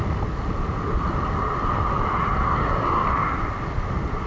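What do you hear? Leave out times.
Wind rushing over a handlebar-mounted camera on a moving road bike, with a steady low road rumble.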